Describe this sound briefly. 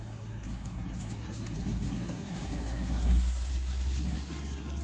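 Motor vehicle engine running.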